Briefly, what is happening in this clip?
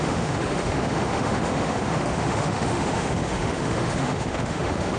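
A few sharp pops.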